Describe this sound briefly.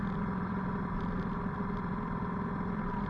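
Motorcycle engine running while riding, heard from on board the bike, its note rising and falling gently with the throttle over a rush of air noise.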